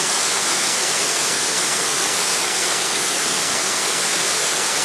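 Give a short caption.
Waterfall pouring into a plunge pool: a steady, even rush of falling water that does not change.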